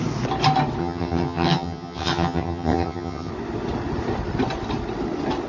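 Caterpillar hydraulic excavator's diesel engine running steadily while it digs, with several sharp clanks from the boom and bucket, mostly in the first half.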